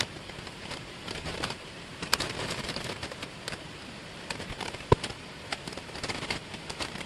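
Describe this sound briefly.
Small laser-cut plywood jigsaw pieces clicking and rustling as hands pick them up, sort them and slide them across a tabletop.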